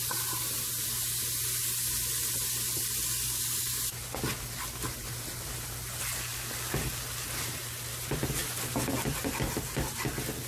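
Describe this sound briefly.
Chopped zucchini pulp, onion and green chilli frying in a non-stick pan, sizzling steadily while a wooden spatula scrapes and taps as it stirs.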